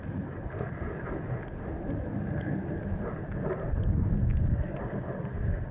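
Reindeer-drawn wooden sleigh gliding over snow: a steady crackly hiss of the runners on the snow, with the reindeer's hooves crunching and snapping as it walks, and low rumbles a couple of times near the end.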